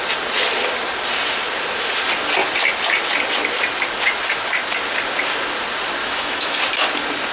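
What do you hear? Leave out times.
Crisp scraping and scratching on a dry, flaky scalp as dandruff flakes are loosened and lifted.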